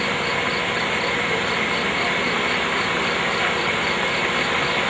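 Steady, even hiss of background room tone and recording noise, with no speech.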